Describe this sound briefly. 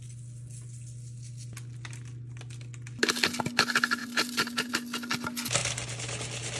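Pepper mill grinding over a tray of vegetables.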